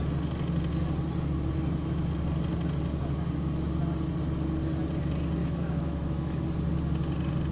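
Boat engine running at a steady cruise, a constant low drone over an even rush of water and wind noise.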